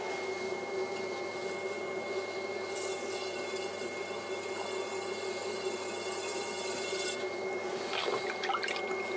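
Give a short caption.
Wet clay being pulled up on a spinning electric potter's wheel: hands and a sponge rubbing steadily on the wet clay wall during the first lift. Under it runs a steady high whine from the running wheel.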